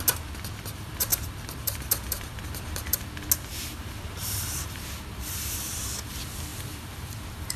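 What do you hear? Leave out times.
Pen writing on paper: a run of quick scratches and ticks as letters are formed.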